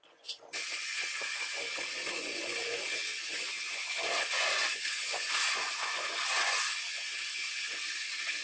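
Bench drill press running and drilling a hole through a steel bar clamped in a machine vise. A steady hissing cutting noise starts about half a second in and swells louder several times as the bit bites into the metal.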